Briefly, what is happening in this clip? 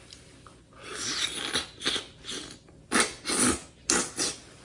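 Biting into and chewing the soft, ripe flesh of a Lisa Pride atemoya.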